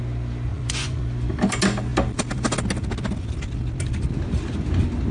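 Small clicks and taps of a metal bolt and the mower's handle bar and bracket being handled and fitted together, a cluster near two seconds in and a run of light ticks after. A steady low hum lies under the first two seconds and then fades out.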